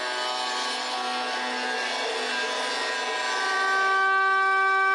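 Angle grinder with a cutting disc running along the edge of a fiberglass laminate panel, trimming it to size: a steady whine over grinding noise. A little over three seconds in it gives way to a trim router running along the laminate edge, a steadier, slightly louder whine.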